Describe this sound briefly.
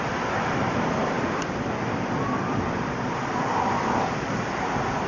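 Thunderstorm downpour of rain and hail, a loud steady wash of noise with a few sharp ticks of single strikes.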